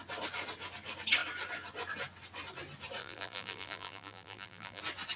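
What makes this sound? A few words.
paintbrush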